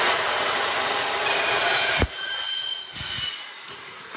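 Chop saw cutting through a steel framing tube: the saw starts suddenly at full cut, runs loud for about three and a half seconds, then drops off as the blade spins down with a falling whine.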